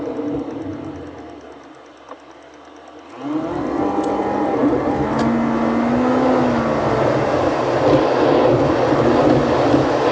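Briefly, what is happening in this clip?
In-cabin road and engine noise of a minivan driving at night, sped up to triple speed.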